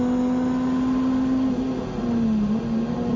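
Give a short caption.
Honda Integra DC5's four-cylinder engine at high revs, heard from inside the cabin, its pitch climbing steadily under full throttle.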